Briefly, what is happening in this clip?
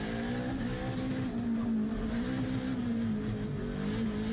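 Nissan S13's turbocharged SR20DET four-cylinder heard from inside the cabin while drifting.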